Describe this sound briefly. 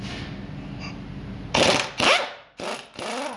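Socket wrench and metal tools working bolts on the casing of a Mercedes-Benz Actros truck gearbox.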